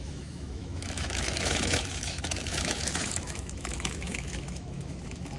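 Crinkling of plastic snack bags being handled: a dense crackly rustle lasting a couple of seconds from about a second in, over a steady low hum.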